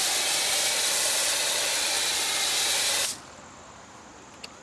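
Electric high-pressure washer spraying foam through its foam lance: a steady loud hiss that stops suddenly about three seconds in.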